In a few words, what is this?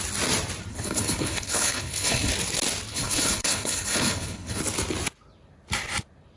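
plastic wrap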